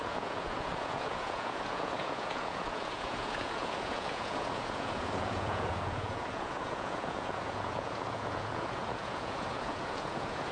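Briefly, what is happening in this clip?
Heavy tropical rain pouring onto a wet paved street, a dense steady hiss.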